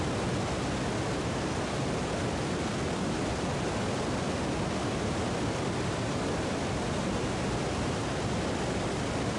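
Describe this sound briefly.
Steady, loud rush of a waterfall swollen with muddy rainy-season water, pouring over a rock ledge and crashing onto boulders below.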